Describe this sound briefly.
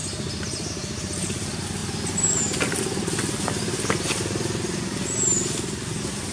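Steady low outdoor rumble.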